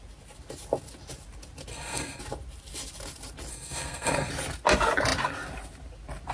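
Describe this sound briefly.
Soft rustling of fabric and a cork-fabric bag being handled, with a few faint clicks as the folded pocket lining edges are fastened with sewing clips.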